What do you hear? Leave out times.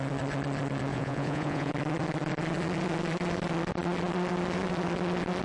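X350Pro quadcopter's brushless motors and propellers spinning up.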